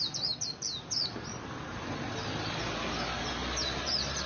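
White-eye chirping in a rapid series of short, high notes that break off about a second in. A passing vehicle's noise swells through the middle, and the chirps start again near the end.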